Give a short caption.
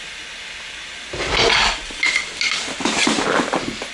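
Scattered light clicks and knocks with two short spells of rustling and silence between them.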